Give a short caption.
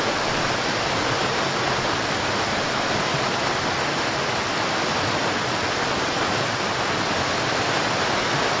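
Waterfall cascading down over rocks, a steady, even rush of falling and splashing water.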